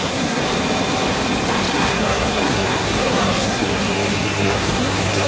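Steady mechanical hum with an even rushing hiss, unbroken throughout.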